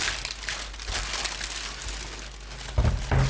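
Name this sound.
packing paper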